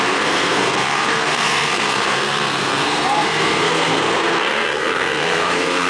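Dirt bike engine revving hard on a climb, its pitch wavering and rising about five seconds in.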